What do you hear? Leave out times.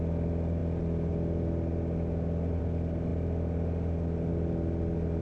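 Piper Warrior II's four-cylinder Lycoming engine and propeller running steadily at climb power, heard from inside the cockpit, with an even, unchanging drone.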